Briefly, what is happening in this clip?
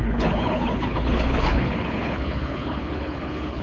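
Heavy diesel engines of a large four-wheel-drive farm tractor and a dump truck running while silage is unloaded at the bunker.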